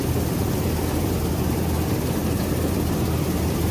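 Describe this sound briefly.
International Harvester 321 combine harvester running steadily while cutting wheat, its engine and machinery heard from the open operator's platform as a loud, even drone.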